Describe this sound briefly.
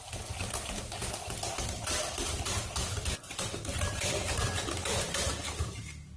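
Stainless wire balloon whisk beating a runny egg, sugar and oil batter by hand in a glass bowl: fast, irregular clicking of the wires against the glass.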